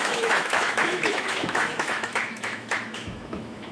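Audience applauding, strongest in the first three seconds and dying away toward the end, with some voices under it.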